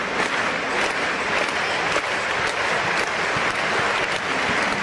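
Stadium crowd applauding, with claps beating together in a steady rhythm a little under twice a second.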